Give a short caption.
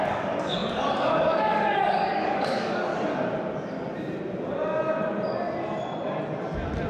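Voices calling and shouting in an echoing sports hall during a break between volleyball rallies, with scattered sharp knocks of a volleyball bouncing on the floor.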